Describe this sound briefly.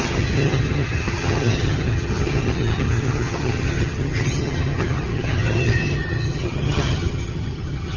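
Freight train rolling past: a steady heavy rumble of railroad cars, with scattered clicks of wheels over the rail and a faint wheel squeal now and then.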